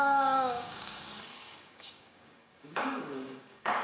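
Aerosol can of whipped cream spraying with a hiss for nearly two seconds. A drawn-out voice is heard as it starts, and a few short vocal sounds come near the end.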